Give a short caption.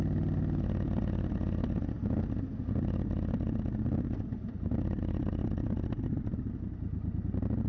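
Triumph Scrambler 1200 XC's 1200 cc parallel-twin engine under way.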